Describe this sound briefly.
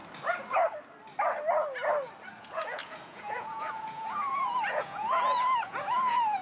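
A dog barking repeatedly in short, high yips, with calls coming on and off throughout.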